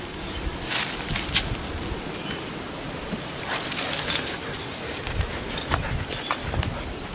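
Soft rustling and scattered light crunches in dry gum leaves and pine needles as a husky sniffs and steps through the leaf litter.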